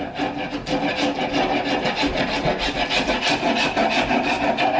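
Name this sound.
chisel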